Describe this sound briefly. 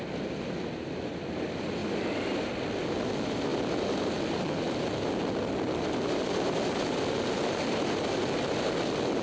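Motorcycle riding at road speed.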